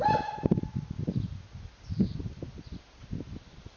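A high-pitched shout of "Run!" held for about a second, followed by bursts of laughter.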